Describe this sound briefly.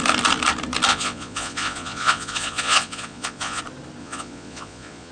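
Plastic 3x3 Rubik's cube being turned by hand.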